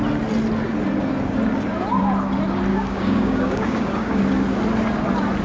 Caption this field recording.
During a day off, the main tourist avenue of Copenhagen called Nyhavn. Most people are discreet.